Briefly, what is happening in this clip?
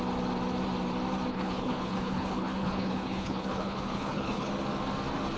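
Honda Civic Si (FA5) sedan's four-cylinder engine heard from inside the cabin while the car is driven at speed, over a steady haze of road and wind noise. The engine note holds a mostly steady pitch.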